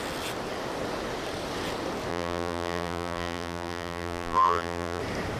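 Sea surf washing against the rocks below, a steady rush of noise with wind on the microphone. About four and a half seconds in, a brief high-pitched sound cuts through.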